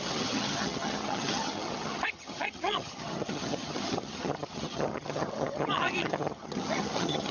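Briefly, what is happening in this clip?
Dog sled under way on snow: a steady rushing scrape of the runners over the snow, with wind buffeting the microphone. Brief high cries break in a few times.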